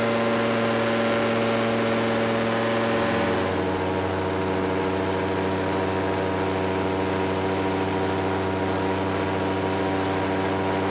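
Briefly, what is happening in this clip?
SeaRey amphibian's engine and pusher propeller droning steadily, heard from inside the cockpit.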